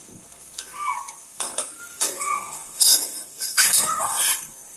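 Metal skimmer and tongs clattering and scraping against a steel kadhai and a steel plate while fried bread pakoras are lifted out. It comes as a handful of sharp clinks, the loudest about three and four seconds in.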